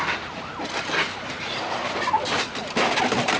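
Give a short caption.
Police motorcycle siren giving one slow wail, dipping, rising and falling away.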